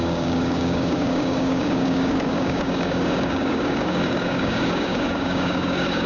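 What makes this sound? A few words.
aircraft engine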